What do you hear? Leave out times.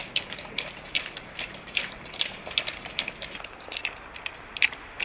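Ski-pole tips and running shoes striking loose gravel as several people bound along with poles.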